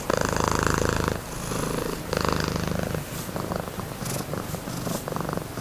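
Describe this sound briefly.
Domestic cat purring steadily and close up.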